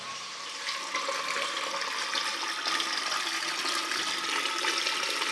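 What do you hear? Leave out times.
Toilet cistern refilling through its float valve after a flush.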